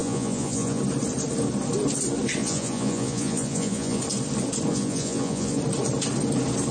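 Wood fire burning: a steady low rumble of flames with scattered sharp crackles and pops from the burning logs.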